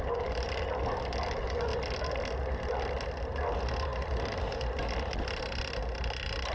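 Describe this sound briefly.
Fixed-gear bicycle rolling along pavement, heard from a camera mounted on the bike.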